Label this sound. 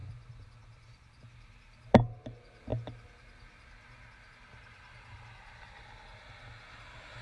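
camera knocks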